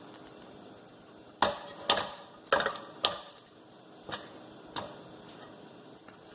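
A silicone spatula knocking and scraping against the rim of a metal pot, about four sharp knocks half a second apart, then two softer ones, as thick turnip cake batter is shaken off it.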